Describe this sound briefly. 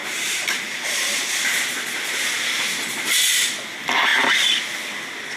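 Clear plastic bag rustling and crinkling as a recliner base is tipped out of it and stood on the floor.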